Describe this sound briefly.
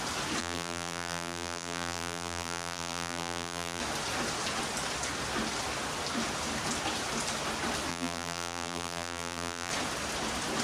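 Heavy rain falling steadily: a dense, even hiss with many small drop ticks.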